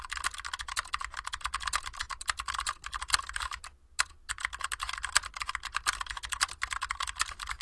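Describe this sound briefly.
Fast, continuous typing on a 60% mechanical keyboard with clicky blue Alps SKCM switches, DCS-profile keycaps and an aluminium case: a dense stream of sharp key clicks, broken by a few brief pauses.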